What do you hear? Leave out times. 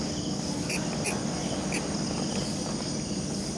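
Steady high-pitched chorus of insects with a faint regular pulse, over a low steady hum.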